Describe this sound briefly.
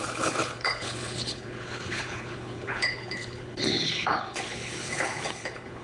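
Metal spoon and forks clinking and scraping against a stainless steel saucepan and dishes.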